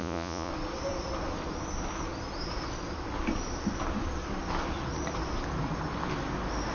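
Short high chirps repeated one or two times a second, insect-like, over a low steady rumble.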